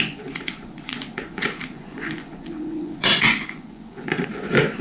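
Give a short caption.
Small clicks and scrapes of a screwdriver working the line roller screw on a Daiwa spinning reel's bale arm, and of the reel's parts being handled.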